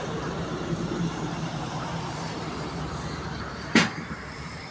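Heavy goods truck passing on the highway: engine and tyre noise that eases off after about three seconds. About four seconds in comes a single sharp, loud knock.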